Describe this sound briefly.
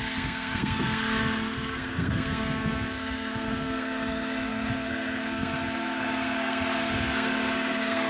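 Electric 700-size radio-controlled scale helicopter in flight, its Egodrift brushless motor and rotors giving a steady whine of several tones.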